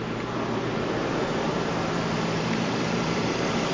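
2007 Volvo S40's 2.4-litre inline five-cylinder engine idling steadily, growing a little louder in the first second as the open engine bay is approached.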